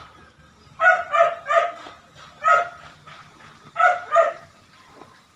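A dog barking: three quick barks, a single bark, then two more.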